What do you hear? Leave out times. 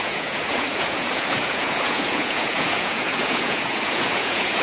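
Muddy floodwater rushing across a paved road: a steady rushing wash of water.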